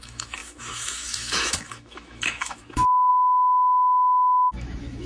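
A steady single-pitch beep tone, the test tone of a TV colour-bars screen, held for under two seconds and cut off abruptly; it is the loudest sound. Before it come a few seconds of noisy sound with sharp clicks.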